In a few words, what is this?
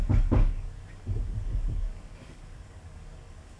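makeup brush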